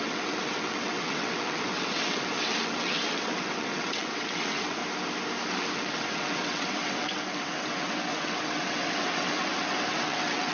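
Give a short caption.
Engines of asphalt-paving machinery running steadily, a close, even drone.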